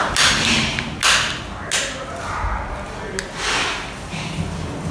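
Sharp plastic clicks and knocks from a stroller bumper bar as its end connector is worked into the stroller's side mount: three loud clicks in the first two seconds, then a softer one.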